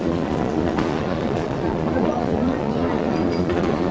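Original Orenstein & Koppel escalator running under a rider, a steady mechanical running noise from the moving steps with a few faint clicks.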